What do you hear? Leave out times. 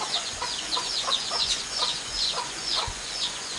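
Chickens.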